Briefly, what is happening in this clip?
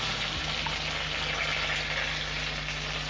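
Sliced onions sizzling steadily as they fry in hot oil with mustard seeds and curry leaves in a nonstick pan.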